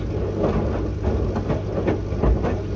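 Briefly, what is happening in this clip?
Miele W1 front-loading washing machine in its wash phase, the drum tumbling the wet load: irregular knocks and splashes of laundry and water falling over a steady low hum.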